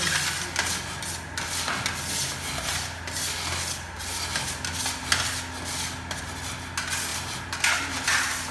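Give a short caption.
Cremated bone fragments being crushed and ground with a wooden pole inside an urn, an irregular crunching and grinding, mixed with a metal scraper rasping bone pieces across a steel tray.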